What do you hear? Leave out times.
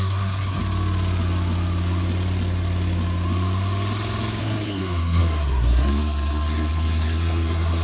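Engine sound running steadily at a low, even pitch like an idle.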